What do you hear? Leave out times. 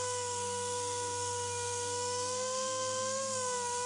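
Dynabrade 56826 6-inch air-powered random orbital sander running steadily while sanding body filler: a high whine that wavers slightly in pitch as the pad is pressed and moved, over a steady high hiss.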